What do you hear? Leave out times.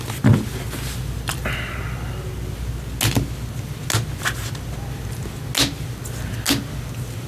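Baseball cards being handled and set down on a table.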